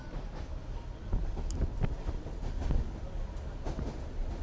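Passenger train running, heard from inside the carriage: a steady low rumble with irregular knocks and rattles through the middle.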